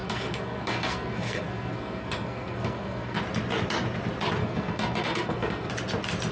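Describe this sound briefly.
Two metal spatulas chopping and scraping a candy-and-ice-cream mix on the steel freezing plate of a rolled-ice-cream pan.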